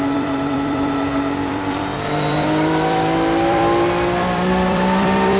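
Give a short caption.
Porsche Sprint Challenge race car's flat-six engine at speed on track, heard from inside the cabin.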